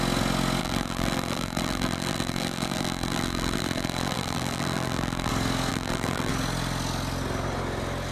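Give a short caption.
International Harvester Cub Cadet 3322 push mower's Lawn-Boy two-stroke engine running steadily and sounding good, with its carburetor freshly cleaned.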